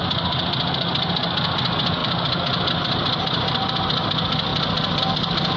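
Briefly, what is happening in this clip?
Diesel locomotive engine running steadily as it hauls a passenger train slowly past, growing a little louder over time as it comes closer.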